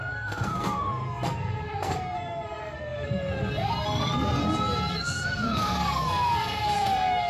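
Emergency vehicle siren wailing. The pitch climbs quickly and then falls away slowly, twice, each cycle about four seconds long, over a low rumble.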